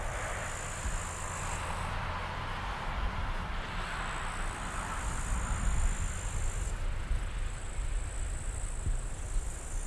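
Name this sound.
cricket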